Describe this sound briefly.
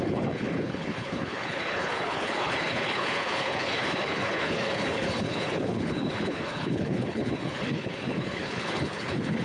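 Airliner engines running, a continuous rush of noise with a thin steady high whine.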